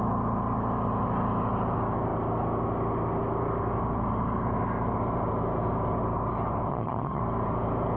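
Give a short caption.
Drain jetter's engine running steadily, driving the high-pressure pump while a root-blocked drain line is jetted out.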